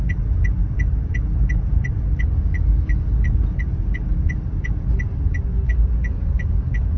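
Inside a slow-moving Daihatsu car: a steady low engine and road rumble, with the indicator ticking evenly about three times a second.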